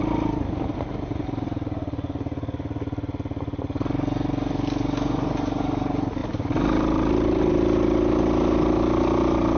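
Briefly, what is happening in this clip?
A vehicle engine running at changing speed.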